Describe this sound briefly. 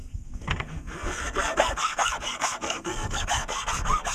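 Half-round file rasping across a wooden pendulum rod, scalloping out its sides to fit the gimbal.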